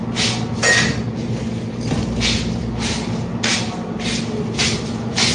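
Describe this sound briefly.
Caged green parakeet shuffling and scraping on its perch.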